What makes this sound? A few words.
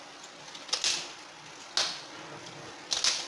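artichoke leaves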